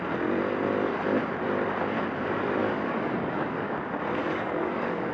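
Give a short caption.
2011 KTM 350 dirt bike's four-stroke single-cylinder engine under hard riding.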